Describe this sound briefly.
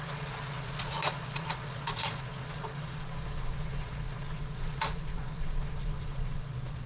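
Kitchen tongs clicking and tapping against a stainless steel bowl and a ceramic-looking plate as vegetable sticks are picked up and laid down, in scattered light clicks.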